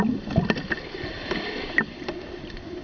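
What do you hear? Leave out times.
Muffled underwater sound picked up through a sealed plastic food container: water sloshing and gurgling.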